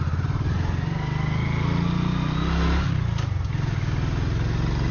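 Motorcycle engine running under way, picking up revs from about a second in and easing off a little before three seconds, with a brief clatter just after.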